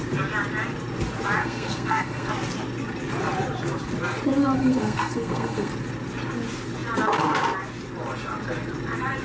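Soft children's talk with light clinks and scrapes of cookie dough and hands on a metal pizza pan, and one brief loud sound a little before seven and a half seconds in.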